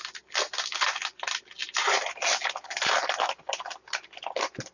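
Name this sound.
foil wrapper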